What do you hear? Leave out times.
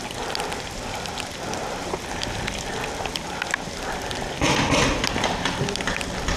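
Heavy rain falling in a steady hiss, broken by scattered sharp clicks and cracks.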